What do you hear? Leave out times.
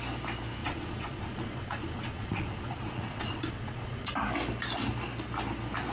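Close-miked eating: wet mouth clicks and chewing, with a metal spoon clinking and scraping on a ceramic plate, coming in clusters of sharp clicks separated by quieter spells.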